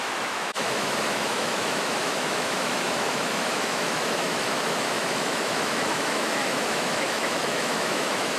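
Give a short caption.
Steady rush of a river cascading over rock ledges in small waterfalls.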